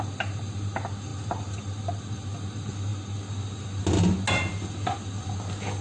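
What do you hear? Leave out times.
Chopped red onion tipped into hot olive oil in a non-stick frying pan and stirred with a wooden spoon.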